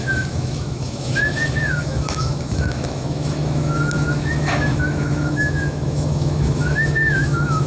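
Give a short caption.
A person whistling a slow, wavering tune in short phrases, over a steady low hum, with a couple of sharp clicks.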